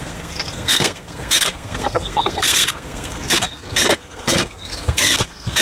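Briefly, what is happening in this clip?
Irregular series of short, sharp knocks and clicks from fitting a teardrop camper's door and driving its screws. The knocks come in quick clusters with brief pauses between.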